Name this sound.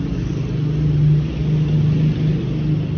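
engine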